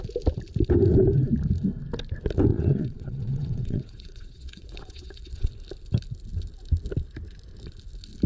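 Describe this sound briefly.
Muffled underwater water noise: water swishing and gurgling past the camera.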